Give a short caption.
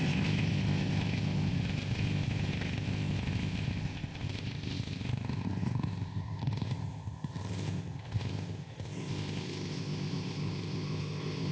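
Heathkit Hilltopper mini bike's small engine running steadily under a rider.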